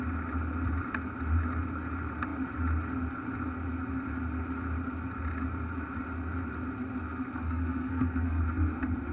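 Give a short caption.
Steady rumbling noise of a bicycle ride as picked up by a bike-mounted camera's microphone: wind and tyre-on-asphalt rumble, with a few faint clicks scattered through.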